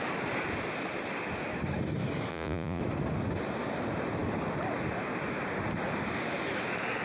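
Steady rush of surf on a beach mixed with wind on the microphone, with heavier low wind buffeting for a couple of seconds about one and a half seconds in.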